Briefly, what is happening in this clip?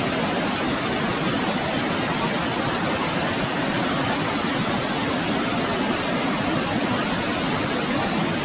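Dettifoss waterfall: a steady, loud rush of a massive volume of water plunging into its gorge, an even unbroken noise with no change from start to end.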